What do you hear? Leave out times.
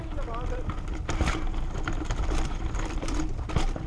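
Mountain bike riding fast down a dirt and rock forest trail, heard from a camera on the bike: loud rushing wind on the microphone with rattles and knocks from the bike over roots and rocks.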